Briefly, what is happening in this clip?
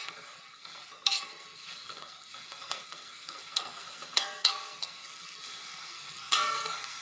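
Metal spatula scraping and clinking irregularly against a metal wok while stir-frying sliced white mushrooms, some strikes leaving a brief metallic ring, over the steady sizzle of the mushrooms frying in oil and sauce.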